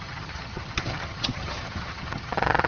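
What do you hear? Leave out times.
Steady rain with scattered drops tapping on fabric.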